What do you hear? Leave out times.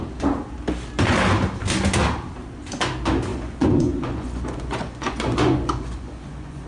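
Irregular knocks, clunks and scrapes of a top-load washing machine's sheet-metal cabinet and panel being handled as the machine is tipped over onto its side.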